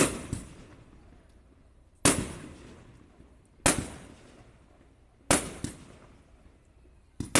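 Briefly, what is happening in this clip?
Aerial firework shells bursting overhead.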